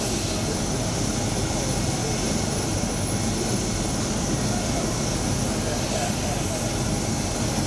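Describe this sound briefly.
Jet aircraft engine noise on an airport apron: a steady, continuous rush with a faint high whine held throughout.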